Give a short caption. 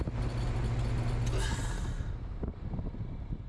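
Goodman heat pump outdoor unit going into defrost: a sudden loud rush of refrigerant over a steady compressor hum, as the reversing valve shifts over.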